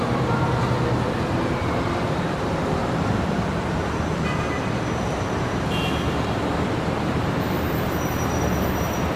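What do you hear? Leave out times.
City street traffic noise, steady throughout.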